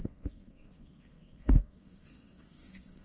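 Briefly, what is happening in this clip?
Crows cawing in quick repeated runs over a steady high-pitched drone of cicadas.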